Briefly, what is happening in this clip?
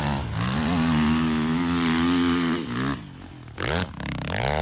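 Four-stroke motorcycle engine revving hard, its pitch climbing and falling several times as the throttle opens and closes, with a few brief breaks in the sound.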